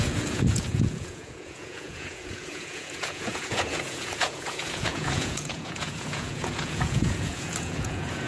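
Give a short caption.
Gloved hands crushing and crumbling moulded powdered charcoal: a dry, gritty crunching with the crackle of grains pouring and pattering onto the floor.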